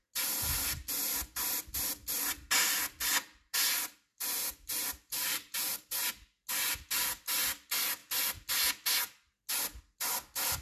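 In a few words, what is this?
airbrush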